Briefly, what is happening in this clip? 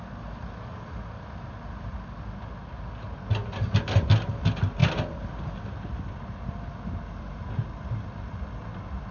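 Diesel engines of a dump truck and an excavator running steadily.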